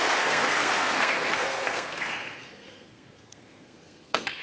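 Audience applauding in a snooker arena, the clapping dying away into a hush over the first three seconds. Near the end come sharp clicks of cue on cue ball and ball on ball: the shot at the black that takes the break to a century.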